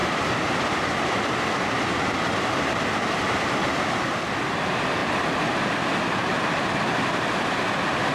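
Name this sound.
waterfall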